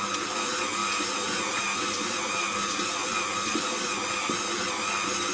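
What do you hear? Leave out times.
KitchenAid stand mixer running steadily, its dough hook kneading a soft yeast dough in the steel bowl: an even motor whir with several held tones.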